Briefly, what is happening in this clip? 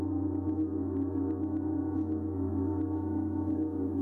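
A large planetary Jupiter gong being played continuously with a beater, ringing as a steady, unbroken wash of many overlapping tones over a deep hum.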